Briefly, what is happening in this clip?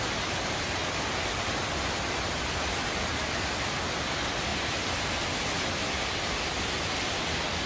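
Underground cave waterfall, more than ten metres high, pouring down a rock face: a loud, steady rush of falling water.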